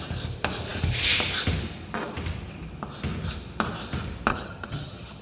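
Chalk writing on a chalkboard: a string of short taps and scratchy strokes, with a longer, brighter scratch about one and a half seconds in.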